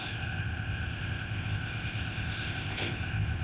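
A sheet of paper sliced once on the freshly sharpened edge of a garden hoe blade, heard as one short sharp snip about two and a half seconds in, testing how sharp the edge is. A steady low shop hum runs underneath.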